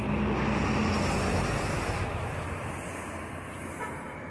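Road traffic: a vehicle's engine passing close, loudest in the first second or two and then fading away, over steady traffic noise.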